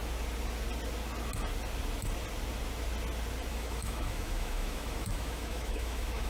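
Four sharp computer-mouse clicks at uneven intervals over a faint steady hiss and low hum.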